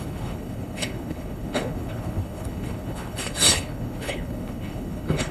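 Scattered light clinks and knocks of small steel parts being handled, with one louder metallic clatter a little past the middle, over a faint steady hum.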